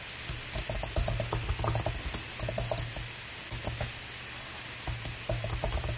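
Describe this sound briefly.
Typing on a computer keyboard: quick runs of keystrokes.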